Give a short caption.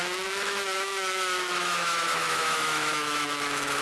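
Rieju RS2 Matrix two-stroke motorcycle engine heard from the rider's seat.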